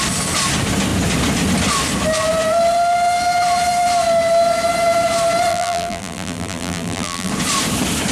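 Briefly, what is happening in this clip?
Small steam locomotive running.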